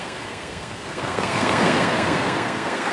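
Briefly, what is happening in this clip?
Ocean surf: waves breaking and washing ashore.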